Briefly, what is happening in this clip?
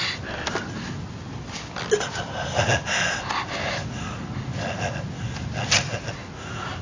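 Tense, sharp gasps and breathing over a steady low rumble, with scattered small clicks and rustles.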